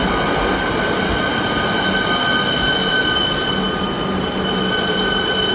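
Metro Trains Melbourne suburban electric train moving slowly along a curved platform track, its wheels squealing in several steady, high-pitched tones over the rumble of the cars.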